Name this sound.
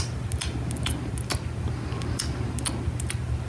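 toy bottle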